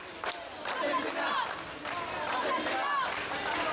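A crowd of Argentina football supporters marching and shouting. Many young men's voices cheer and call out over one another.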